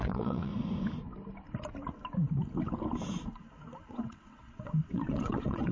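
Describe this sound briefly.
Scuba diver breathing through a regulator underwater.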